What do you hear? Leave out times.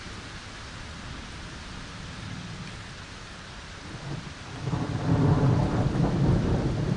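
Thunderstorm: steady rain hissing throughout, with rolling thunder.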